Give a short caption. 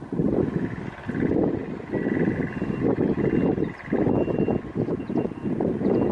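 Wind buffeting the microphone in uneven gusts.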